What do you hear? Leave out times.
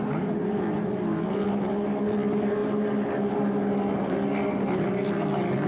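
Several racing jet-ski engines running together, their overlapping pitches wavering up and down as the craft go round the course.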